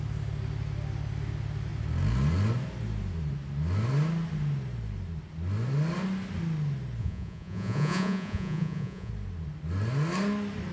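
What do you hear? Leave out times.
Nissan 370Z's 3.7-litre V6 idling.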